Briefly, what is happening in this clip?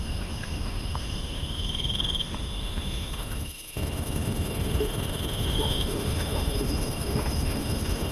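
Night insects calling in a steady rhythm.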